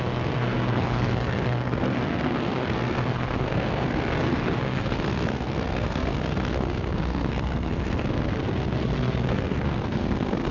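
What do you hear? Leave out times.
Wind rushing over the microphone of a drone in flight, with a steady low hum under it.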